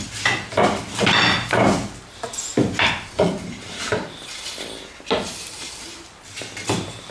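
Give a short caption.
Juniper slabs and boards being handled and laid down on a wooden bench.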